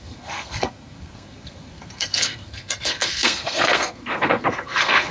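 Paper pages of a book rustling and crinkling as they are handled, a short rustle about half a second in, then from about two seconds on a longer run of rustles with small sharp ticks.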